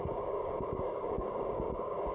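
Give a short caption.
Muffled underwater ambience picked up through a camera's waterproof housing: a steady dull hiss with scattered soft low thumps.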